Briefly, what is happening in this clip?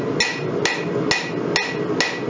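Hand hammer drawing out a red-hot steel knife blade on a Vevor 132-pound anvil.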